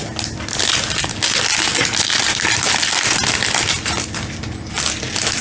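Foil football trading-card pack wrappers crinkling and tearing as they are handled and ripped open by hand. The crackling comes in bursts with quieter gaps between them.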